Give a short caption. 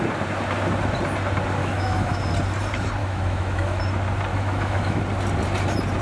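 Heavy diesel engines of a dump truck and a crawler bulldozer running in a steady drone while the truck's hydraulic tipper body raises to dump a load of dirt.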